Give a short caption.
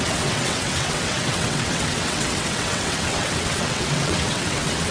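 Heavy wind-driven rain pouring down in a thunderstorm, a steady loud hiss.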